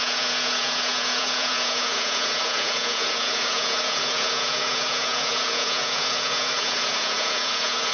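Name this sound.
milling machine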